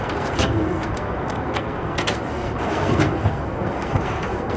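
A knife blade lightly scoring the aluminium Solatube tube as it is turned, a quiet scrape with a few faint clicks over steady background hum.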